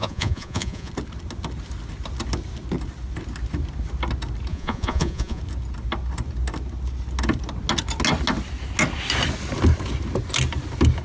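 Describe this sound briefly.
Irregular clicks, knocks and rattles of hands working the wiring harness and bracket hardware in the car's storage compartment.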